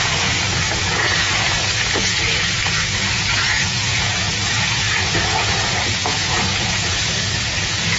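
Malai being cooked down into ghee: the separated ghee sizzles and bubbles steadily with small crackles, the sound of the stage where the milk solids have split from the clear ghee. A wooden spatula stirs and scrapes through it a few times.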